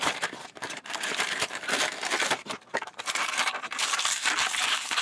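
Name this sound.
plastic packaging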